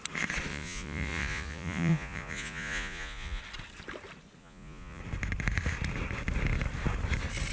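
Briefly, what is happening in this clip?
Wind buffeting the microphone and choppy sea water lapping against an inflatable boat, with a few short knocks of gear on the boat.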